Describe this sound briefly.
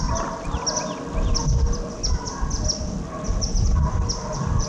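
Pack of hunting dogs barking and baying in the distance, in short repeated calls, while small birds chirp high and often. Gusts of wind rumble on the microphone.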